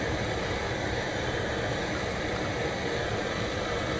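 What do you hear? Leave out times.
BRS 3000T titanium canister stove burning on high with a steady hiss, under a lidded aluminium pot of water at a hard rolling boil.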